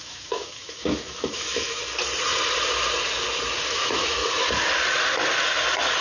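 Diced raw beef hitting hot oil in a pressure cooker with browned onion and garlic, sizzling from about one and a half seconds in and then holding steady. A wooden spoon and a glass bowl knock sharply against the pot several times as the meat is scraped in.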